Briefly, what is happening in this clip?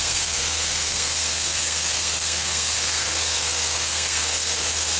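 Borewell being flushed with a high-power air compressor: compressed air blasting muddy water and silt up out of the casing pipe in a steady, loud hiss and spray, with a low steady hum underneath.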